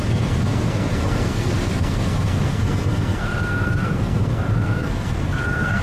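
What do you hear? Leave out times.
Diesel locomotives led by a CSX unit rumbling steadily as they roll slowly forward.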